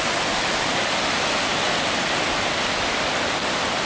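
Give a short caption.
Small waves breaking and washing onto a beach, a steady rush of surf.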